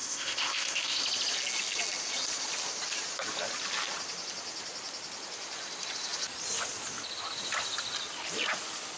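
Carp rod being cast: a sharp swish about half a second in, then line running off the reel in a fast, fine buzz for a second or so, and a sharp click a couple of seconds later. Insects buzz faintly throughout, and more cast swishes come near the end.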